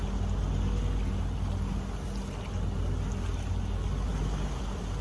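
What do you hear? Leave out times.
Steady low boat engine hum, with wind rushing over the microphone.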